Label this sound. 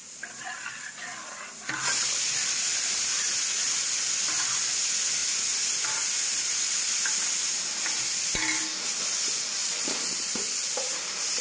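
spoon stirring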